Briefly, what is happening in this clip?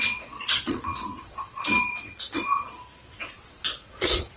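Metal spoons and chopsticks clinking and tapping irregularly against ceramic bowls and a stainless steel plate, a few clinks ringing briefly, along with close-up chewing and lip-smacking of people eating grilled fish.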